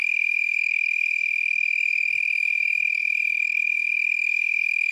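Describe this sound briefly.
Male tree cricket singing with its clear wings raised and vibrating: a steady, unbroken, high-pitched trill on one pitch, easily mistaken for a tree frog.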